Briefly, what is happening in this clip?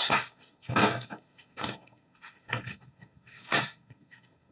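Trading-card boxes and packaging handled on a counter: a string of short clicks, taps and rustles as a box is opened and its contents lifted out. It begins with a brief scrape that slides down in pitch.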